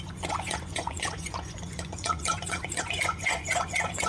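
Metal spoon stirring cornstarch into cold water in a glass measuring cup: faint, irregular ticks of the spoon against the glass with a light sloshing of the slurry, the ticks coming faster in the second half.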